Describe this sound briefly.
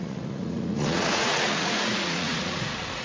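Supercharged engine with open zoomie exhaust headers catching at once and running hard.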